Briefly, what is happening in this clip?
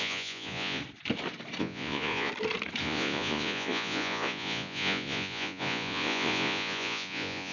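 Flat stone slabs being handled in a truck bed: a dense, continuous clatter and scraping of stone on stone over a layer of broken stone chips.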